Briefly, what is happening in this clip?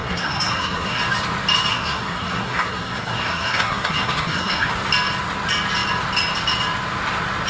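Grimme Varitron 470 self-propelled potato harvester running while unloading into a tractor-drawn tipper: a steady engine drone under constant metallic rattling, clicking and squeaking from its conveyor webs and elevator, with potatoes knocking into the trailer.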